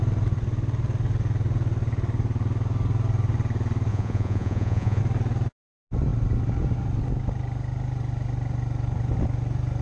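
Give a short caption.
ATV (four-wheeler) engine running steadily at an even speed while riding a dirt trail.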